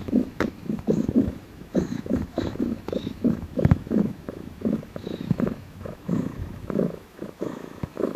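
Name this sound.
cat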